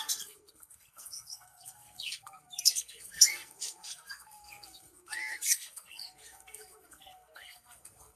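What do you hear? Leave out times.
Cockatiels calling in short chirps and rising whistles, over and over, with several brief bursts of wing flapping.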